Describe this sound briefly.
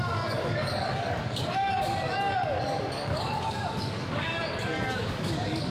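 Basketball bouncing on a hardwood gym floor during play, with spectators' voices and shouts echoing around a large hall.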